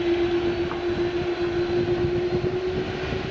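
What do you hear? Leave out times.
Airbus A330-300's twin jet engines running as the airliner taxis.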